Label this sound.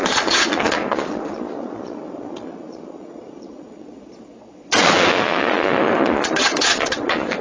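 gunshot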